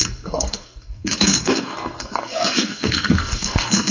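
Clay poker chips clicking and clacking as they are handled and stacked at the table: a few scattered clicks, a brief lull, then a dense run of rapid clicks from about a second in.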